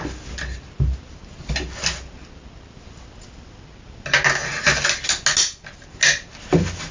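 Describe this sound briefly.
AR-15 rifle parts being picked up and handled.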